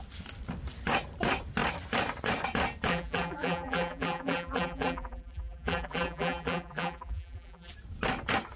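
Stone pestle pounding fresh green leaves on a round wooden block, crushing them: quick thuds about four a second, in runs broken by two short pauses in the second half.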